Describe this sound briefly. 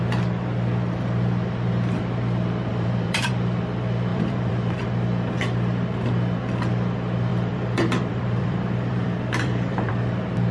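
Steady low hum of a rolled-ice-cream cold-plate machine's refrigeration compressor.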